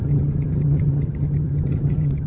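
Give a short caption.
Car cabin sound while driving: a steady low engine hum and road rumble.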